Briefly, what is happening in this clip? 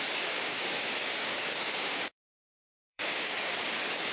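Whitewater of a river hole churning and rushing with a steady, loud roar.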